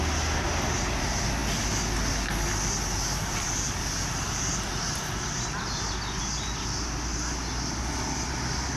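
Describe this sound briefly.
Traffic on a steep hairpin bend: heavy diesel trucks, a Hino among them, with motorbikes and cars passing close.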